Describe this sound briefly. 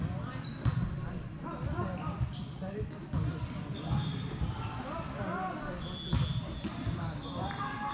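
Busy indoor volleyball hall: many voices chattering in a large echoing space. Through it come several sharp ball strikes and short, high squeaks scattered throughout.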